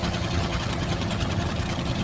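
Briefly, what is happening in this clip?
Two nitro Funny Car engines, supercharged nitromethane-burning V8s, running steadily at idle while the cars are staged.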